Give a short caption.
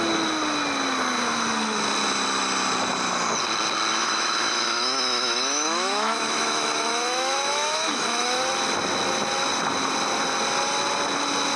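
Motorcycle engine running at road speed under steady wind and road noise.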